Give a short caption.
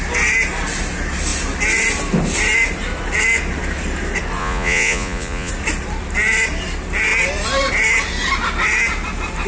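Waterfowl calling over and over.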